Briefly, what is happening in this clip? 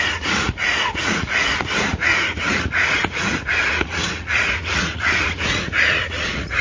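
Large stand-up hand air pump being worked up and down, each stroke forcing a whoosh of air through its hose into an inflatable kayak's side chamber in a quick, even rhythm.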